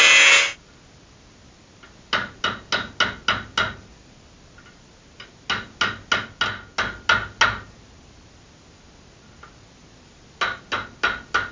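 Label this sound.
angle grinder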